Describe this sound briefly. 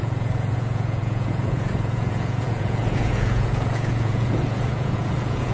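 Motorcycle engine running at a steady riding speed, a constant low hum with wind and road noise, heard on board the moving bike.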